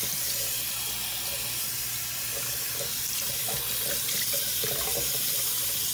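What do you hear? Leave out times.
Bathroom sink faucet running steadily, water splashing over a puppy being rinsed by hand in the basin.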